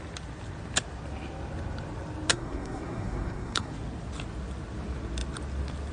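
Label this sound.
utility knife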